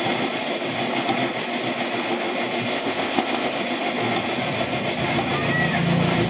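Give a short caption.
Metal lathe running steadily, turning a propeller shaft with a welded-on universal-joint yoke clamped in its chuck: an even motor and gear hum.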